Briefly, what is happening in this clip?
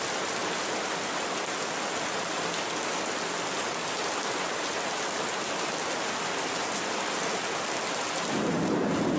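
Heavy rain falling steadily in a forest.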